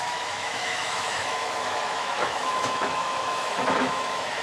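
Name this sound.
hot-air dryer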